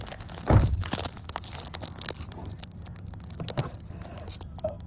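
Pokémon trading-card booster pack wrapper crinkling and being torn open by hand, a run of crackles with the loudest rip about a second in, over a steady low car rumble.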